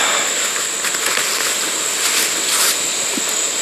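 Steady high insect drone over rainforest ambience, with a few soft rustles and clicks from wet clothing being handled.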